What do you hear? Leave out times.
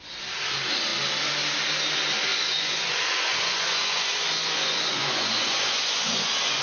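DeWalt angle grinder with an abrasive disc grinding a steel strip of a pair of hand-made tongs: a steady grinding noise with a high motor whine that sags briefly each time the disc bites.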